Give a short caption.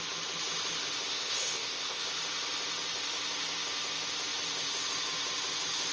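Belt grinder with a 220-grit belt running steadily, with short spells of grinding hiss as the bandsaw-cut end of a steel ruler blade is touched to the belt to take off the burr.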